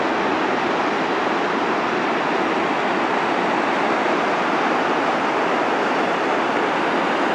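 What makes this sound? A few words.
rushing noise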